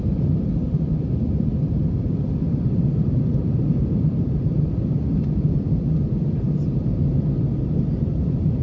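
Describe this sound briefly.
Airbus A319 jet airliner in climb heard from inside the cabin: a loud, steady, deep drone of engines and airflow, with a faint steady whine above it.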